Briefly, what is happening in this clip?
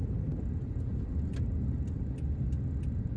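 Car driving, heard from inside the cabin: a steady low rumble of engine and road noise.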